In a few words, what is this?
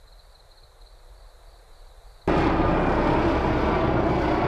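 sound samples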